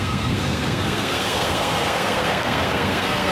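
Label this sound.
backup alarm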